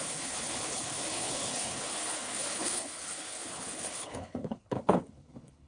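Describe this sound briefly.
Pressure washer spraying a high-pressure water jet onto a rusty steel refrigerator door.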